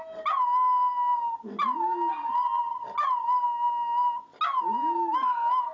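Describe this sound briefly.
Dog howling over and over.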